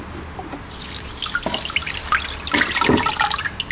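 Water splashing, trickling and dripping as a rusty cast-iron exhaust manifold is lifted out of an electrolysis de-rusting bath, with a few light clicks. It starts quiet and gets busier after about a second and a half.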